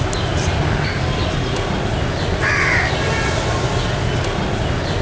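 A crow cawing twice, once about two and a half seconds in and again near the end, over a steady low background rumble.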